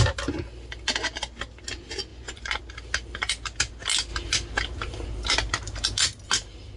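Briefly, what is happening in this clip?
Plastic electrical switch plates being pried and cut apart with pliers.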